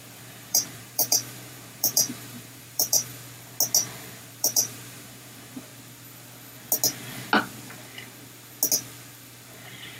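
Computer mouse button clicking about eight times at roughly one-second intervals, each click a quick pair of snaps. About three-quarters of the way through there is one louder, duller knock.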